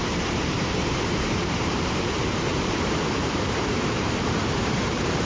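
Steady wind rushing and buffeting over a phone's microphone, a constant hiss with a fluctuating low rumble.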